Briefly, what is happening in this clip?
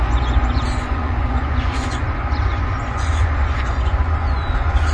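Rail grinder working the track as it moves away: a steady rumble of grinding and engines with a faint whine.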